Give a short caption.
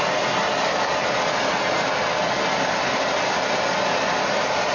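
Steady blowing noise, even throughout.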